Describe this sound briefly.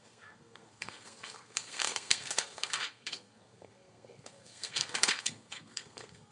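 Glossy magazine pages being turned by hand, paper rustling and swishing in short separate bursts several times over.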